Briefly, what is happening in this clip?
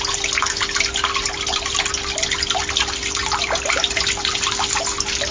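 Water running and trickling steadily, with many small drips and splashes, over a steady low hum.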